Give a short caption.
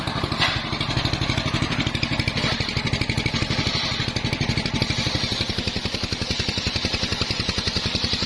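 Engine-driven homemade circular saw bench running steadily, its large blade ripping a mahogany log lengthwise into beams.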